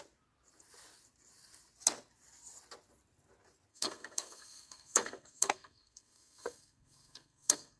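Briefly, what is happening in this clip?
Bamboo poles knocking and clacking together as they are lifted and worked by hand: irregular sharp knocks throughout.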